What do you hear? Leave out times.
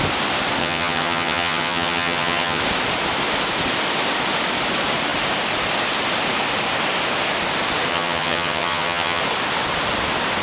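Mountain river rushing through whitewater rapids over boulders: a loud, steady noise of churning water.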